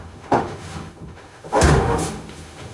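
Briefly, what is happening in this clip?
A tub-surround wall panel knocking and bumping against the framing and the neighbouring panel as it is pushed and shifted into place by hand. There are several sharp knocks.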